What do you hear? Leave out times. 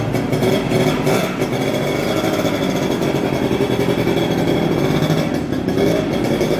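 Classic motorcycle engine running at a steady idle, firing in a rapid even beat.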